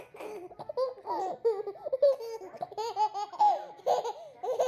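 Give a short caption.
A toddler laughing in repeated bouts of giggles and breathy laughs.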